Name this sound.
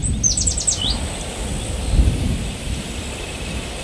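bird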